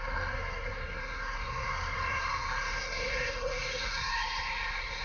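Radio-controlled model airplane's motor and propeller giving a steady whine. About three seconds in, the pitch drops a little as the plane passes low down the field.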